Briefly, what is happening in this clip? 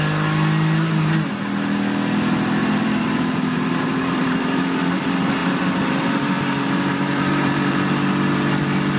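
In-cabin sound of a BMW 325ti Compact's 2.5-litre straight-six driven hard. Its pitch climbs and drops back several times as it shifts through the gears and lifts, over steady road and tyre noise.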